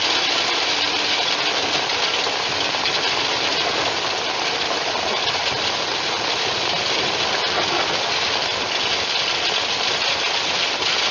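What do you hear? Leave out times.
Heavy rain pouring steadily, a dense rapid patter of drops hitting close by.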